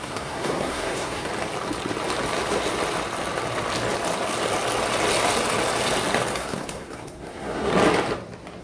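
Small dry macaroni pouring from a packet into a pot of boiling water: a dense, steady crackling rattle for about seven seconds. A short burst of noise follows about seven and a half seconds in, then only faint bubbling.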